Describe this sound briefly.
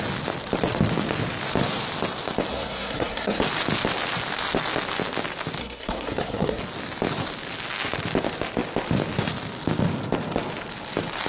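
Fireworks going off without pause: many sharp, irregular bangs and pops over a steady crackling hiss.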